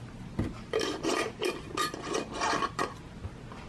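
A run of short rasping scrapes, about three a second, then a single sharp click near the end.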